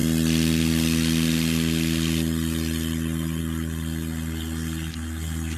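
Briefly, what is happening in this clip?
Single-engine piston tow plane running at idle.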